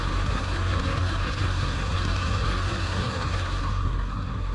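Ford 7.3-litre V8 diesel engine idling steadily, heard from under the truck: a low, even rumble with a faint steady whine above it.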